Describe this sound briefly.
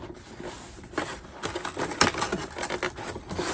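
Fingers scratching and prying at a stiff cardboard advent calendar door.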